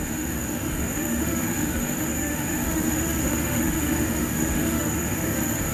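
Steady mechanical hum and high thin whine of a laser engraver's fans and pumps, running on with the engraving finished. It cuts off abruptly near the end.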